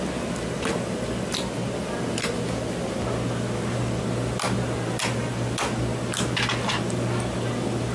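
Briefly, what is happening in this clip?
Clear slime mixed with purple eyeshadow being pressed and poked by fingers, giving sharp clicks and pops as trapped air bursts.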